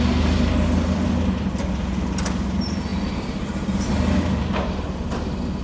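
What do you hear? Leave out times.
A machine's engine running steadily.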